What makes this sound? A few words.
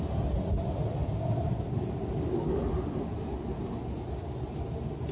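cricket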